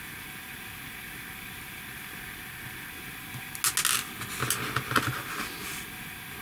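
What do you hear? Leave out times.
Small plastic kit parts clicking as they are handled and pushed together by hand.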